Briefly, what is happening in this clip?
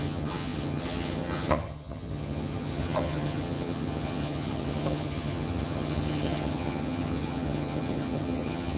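Steady sizzling of oil in a frying pan over a low, even hum, with a few light clicks and knocks of utensils on the board.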